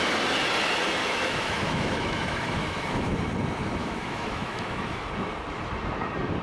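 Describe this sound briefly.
Freight train of container wagons behind an electric locomotive passing close by at speed: a steady loud rush of wheel-on-rail noise with clickety-clack over the rail joints.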